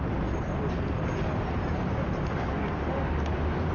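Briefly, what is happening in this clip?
Steady outdoor background noise with a low rumble and indistinct voices of people around.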